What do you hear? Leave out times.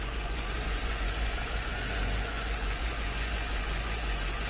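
1992 Corvette's V8 engine idling steadily with a miss: the idle is not smooth, the sign of a misfire that has not yet been traced.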